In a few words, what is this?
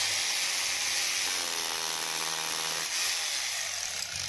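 rotary hammer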